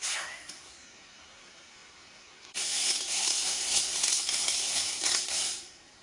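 MIG welder arc crackling and hissing as a bead is run on a steel exhaust pipe: one bead stops just after the start, and another runs for about three seconds from about three seconds in. A few clicks follow near the end.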